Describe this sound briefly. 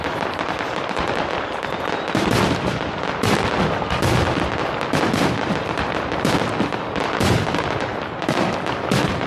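Aerial fireworks shells bursting in rapid succession.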